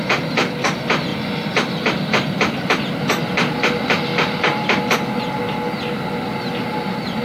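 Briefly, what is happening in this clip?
Distant steam power plant heard across a wide river: a steady industrial hum with faint steady tones.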